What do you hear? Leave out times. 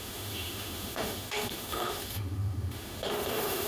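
Sliced onions and cumin seeds sizzling in hot oil in a metal pot, with a steel ladle scraping and knocking against the pan as they are stirred.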